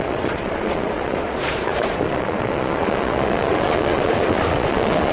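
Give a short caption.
Steady wash of sea surf breaking on a rocky shore, with scattered footsteps and scrapes on rock.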